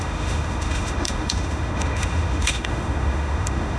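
A just-opened aluminium drinks can being handled, giving three sharp light clicks, about a second in, again shortly after, and near three seconds, over a steady low background rumble.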